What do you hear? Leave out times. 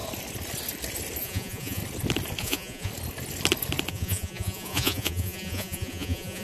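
A bicycle riding along an asphalt street: rolling tyre noise and wind on a phone microphone, with scattered small clicks and rattles.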